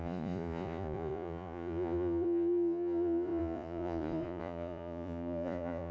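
Running sound of a Kintetsu 5200 series electric train, heard inside motor car Mo 5253. A whine from the traction motors and gearing slides steadily down in pitch as the train slows, over a rumble of running gear, with wheels clacking over rail joints now and then, some clacks in pairs.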